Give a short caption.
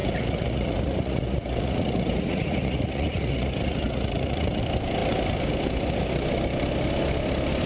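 Go-kart engine running at racing speed through the corners, heard from a camera mounted on the kart, mixed with steady wind and road noise.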